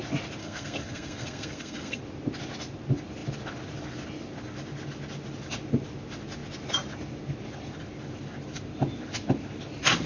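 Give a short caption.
Glass muller grinding pigment paste in circles on a glass slab: a soft, steady scraping, broken by about a dozen scattered sharp clicks of glass on glass.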